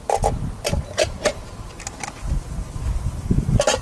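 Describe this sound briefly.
Camping gear being handled, a small metal pot among it: a run of irregular sharp clicks and clinks.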